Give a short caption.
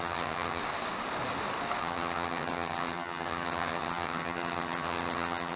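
Steady road noise inside a moving car on a wet highway in heavy rain: an even hiss of tyres on the wet road and rain on the car over the hum of the engine.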